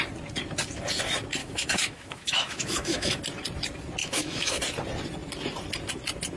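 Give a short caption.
Close-up eating sounds: a woman chewing a soft pancake wrap with meat filling, with irregular wet smacks and clicks of the lips and mouth throughout.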